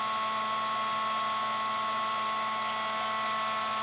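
Small electric craft heat tool blowing hot air, running steadily: an even fan hiss with a steady high whine.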